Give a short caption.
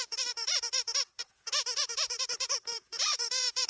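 Squeaker in a plush dog toy squeaking over and over as a Labrador puppy bites and chews it. The squeaks come in quick runs.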